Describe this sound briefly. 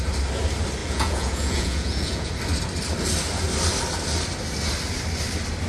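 Mixed manifest freight train rolling past, its cars making a steady low rumble on the rails.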